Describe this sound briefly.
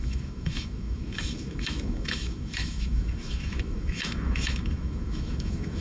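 Kitchen knife dicing chicken of the woods mushroom on a wooden cutting board.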